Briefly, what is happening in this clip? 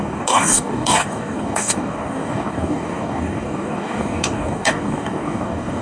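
Chopped onions sizzling as they fry in a pan, with a metal spoon clicking and scraping against the bowl and pan as they are tipped in and stirred.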